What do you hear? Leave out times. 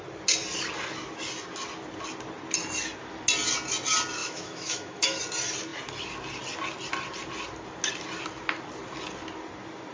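Water poured into a hot metal kadai of fried rice and vegetables sizzles loudly.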